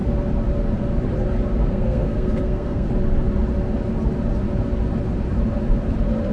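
Steady cabin noise of an Airbus A321neo: a low rumble with the engines' even hum of a few fixed tones, holding level throughout.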